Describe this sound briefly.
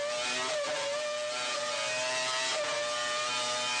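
Renault Formula 1 racing engine running at high revs on a test bench, its pitch wavering up and down and rising a little early on.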